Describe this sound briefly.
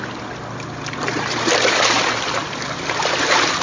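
Small waves washing in over the rocky shoreline and around a wading angler's legs, swelling up a few times, over the steady low hum of a boat motor out on the water.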